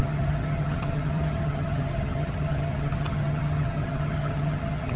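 Three faint computer mouse clicks, about a second in, about three seconds in and near the end, over a steady background hum with a thin steady tone.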